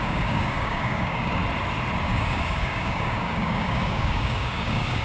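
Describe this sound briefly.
Miniature 15-inch gauge 4-4-2 steam locomotive running along the track, with a rapid clatter of wheels on the rails, heard from the cab.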